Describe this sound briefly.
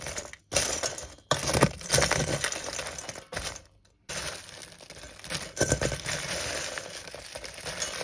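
A metal spoon stirring caramel-coated popcorn in a stainless steel bowl: crunchy rustling of the popcorn with clinks and scrapes of the spoon against the bowl.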